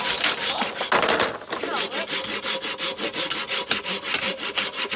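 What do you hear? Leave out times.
Hand saw cutting through bamboo in regular back-and-forth strokes, with a few sharper knocks of wood.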